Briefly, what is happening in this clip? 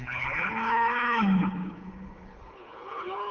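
Red deer stag roaring in the rut.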